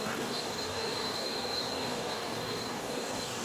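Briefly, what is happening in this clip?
Honey bees buzzing in a steady hum around their exposed colony in a roof eave, with a few short sharp ticks here and there.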